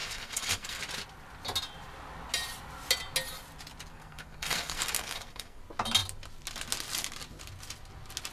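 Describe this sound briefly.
Paper crepe wrapper rustling and crinkling in irregular bursts as it is handled and a folded crepe is slid into it.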